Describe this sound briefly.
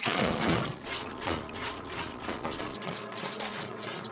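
Clatter and splashing as Weber DCOE side-draft carburetor bodies are scrubbed in a solvent parts washer.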